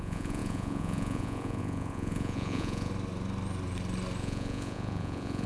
lawn-mower, ASV training areal, cologne
recorded june 4, 2008 - project: "hasenbrot - a private sound diary"
near stadium